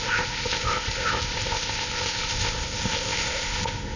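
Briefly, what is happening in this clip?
Sliced onions frying in butter in a cast-iron pot.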